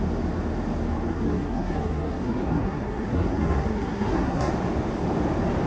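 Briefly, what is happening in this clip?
Hanshin Line express train running through a tunnel, heard from inside the passenger car.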